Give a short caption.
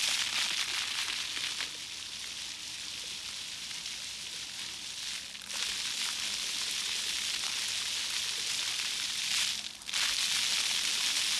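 Floor fountain: water jets shooting up from nozzles in the paving and splashing back onto the wet stone, a steady spattering hiss.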